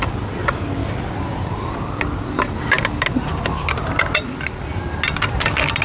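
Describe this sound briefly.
Small plastic folding entrenching tool being unfolded and locked.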